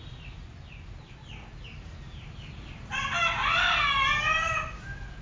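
A rooster crows once, one long wavering call of about two seconds starting about three seconds in. Before it, faint short chirps repeat a few times a second.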